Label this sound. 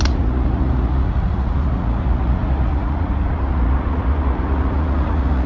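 furnace blower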